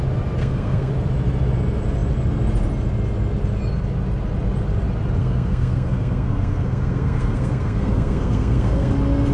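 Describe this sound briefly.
Karosa B 741 articulated city bus with a natural-gas (CNG) engine idling steadily with a low hum.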